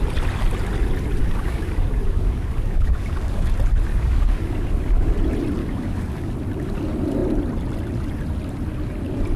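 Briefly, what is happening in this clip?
Calm sea waves washing onto a beach, swelling and receding, with a steady low rumble underneath.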